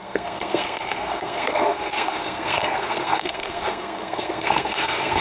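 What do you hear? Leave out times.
Pomeranian puppies gnawing on chew treats: scattered small clicks and crackles of teeth working the chews.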